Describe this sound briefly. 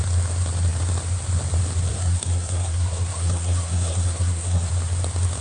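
Rain falling into a muddy puddle, a steady hiss with faint scattered drop ticks, over a constant low rumble.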